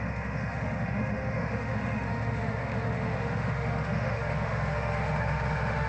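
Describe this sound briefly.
Shantui crawler bulldozer's diesel engine running under load as it pushes a blade full of soil, growing steadily louder as the machine comes closer.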